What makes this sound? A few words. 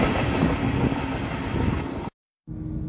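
train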